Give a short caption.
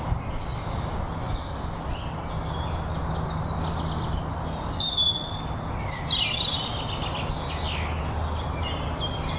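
Springtime woodland birdsong: several birds singing and calling at once in overlapping short phrases and trills. A steady low rumble and hiss runs beneath them.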